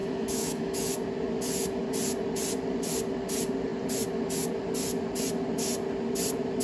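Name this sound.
airbrush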